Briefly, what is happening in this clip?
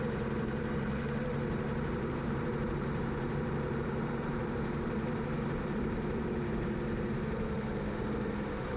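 A vehicle engine running continuously.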